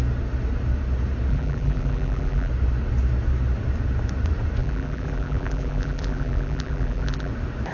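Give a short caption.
Car driving along, a steady low road and engine rumble.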